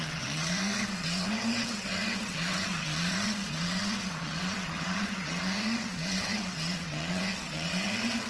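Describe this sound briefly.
BMW sedan doing donuts.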